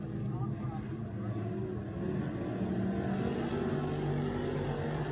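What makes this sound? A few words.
race car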